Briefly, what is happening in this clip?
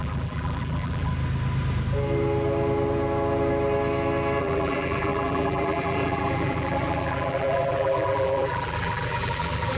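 Freight train approaching with its diesel locomotives running under load.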